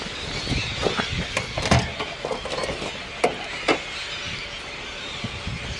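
A large flock of gulls calling constantly, a high squealing din. Over it, paper bags rustle and there are a few sharp knocks as bags of grass clippings and rolls of soaked padding are pulled off a trailer.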